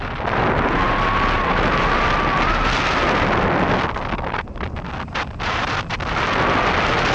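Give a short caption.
Rushing airflow buffeting the microphone of a camera mounted on a hang glider in flight.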